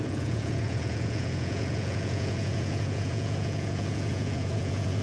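Engine of a safari ride train running steadily with a low, even hum.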